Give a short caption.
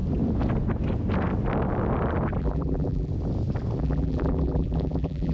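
Wind buffeting the microphone of a camera moving along at cycling speed, a steady low rumble with crackles, over a rough, rutted dirt road.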